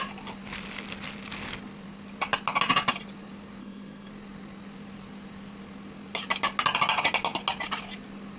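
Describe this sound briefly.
Metal spoon scraping and clinking against a bowl while softened butter is mixed with crushed garlic, in several short bursts.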